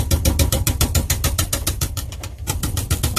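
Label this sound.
stove igniter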